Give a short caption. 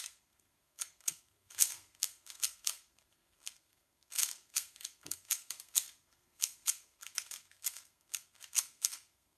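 Stickerless 3x3 Rubik's cube being solved by hand: quick, irregular plastic clicks of its layers turning, in fast runs broken by short pauses.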